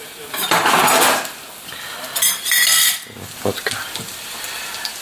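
Metal cutlery clinking and scraping against dishes, with a cluster of sharp clinks about two and a half to three seconds in, one of them ringing briefly. Under it, in the second half, the faint steady sizzle of semolina fritters frying in oil in the pan.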